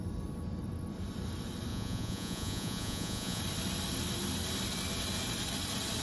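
Air hissing from a Philips Respironics V60 BiPAP ventilator during its exhalation port test. The circuit outlet is blocked by a finger, so air escapes through the open exhalation valve. The hiss grows steadily louder from about half a second in.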